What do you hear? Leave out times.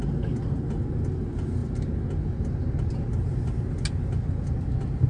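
A car's engine and road noise, heard from inside the cabin while it drives slowly: a steady low hum.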